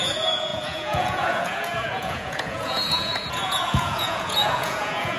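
A volleyball rally: the ball struck sharply by hands twice, about half a second in and again near two-thirds through, with sneakers squeaking on the gym floor and players and spectators calling out throughout.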